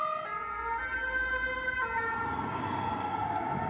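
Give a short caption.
Road traffic with the two-note siren of an emergency vehicle.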